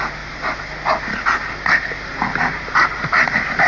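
A dog giving a quick, uneven run of about a dozen short, high-pitched yelps.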